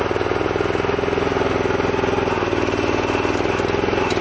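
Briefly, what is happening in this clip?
Homemade mini excavator's 11-horsepower Honda-type single-cylinder petrol engine running steadily while it digs.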